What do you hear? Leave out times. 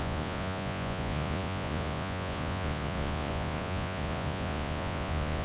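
Steady rushing noise of wind buffeting the microphone, with a fluttering low rumble.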